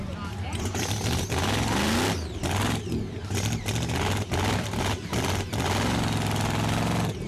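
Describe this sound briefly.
Rock bouncer buggy's engine revving hard in repeated bursts, its pitch rising and falling, as the buggy claws its way out of a frozen mud hole.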